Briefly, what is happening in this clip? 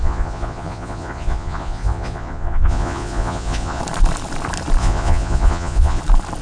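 Shrimp, squash and string beans simmering in coconut milk in a pan on the stove, bubbling and sizzling with a steady crackling hiss.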